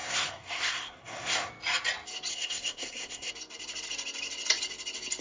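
Hacksaw blade sawing through the steel outer sleeve of an old suspension bushing, cutting a slit so the sleeve can be compressed and driven out of the frame. It starts with slow, long strokes, then settles into a fast, even run of short rasping strokes.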